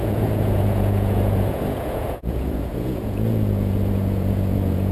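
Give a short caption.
Anna's hummingbird's wings humming as it hovers right at the feeder, a steady low hum.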